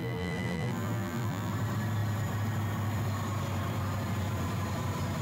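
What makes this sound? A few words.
train horn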